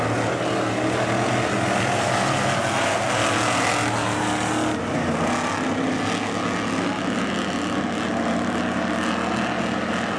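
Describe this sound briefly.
A pack of dirt-track sportsman coupe race cars with their engines running hard together, loud and unbroken, the pitch rising and falling as the cars accelerate and back off through the turns and straights.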